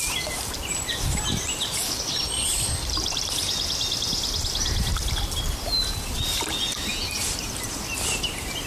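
Wild birds chirping, with one rapid trill about three seconds in, over a low outdoor rumble. Soft water sounds come from a Jack Russell terrier paddling.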